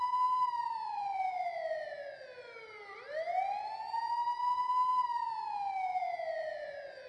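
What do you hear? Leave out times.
Wailing siren.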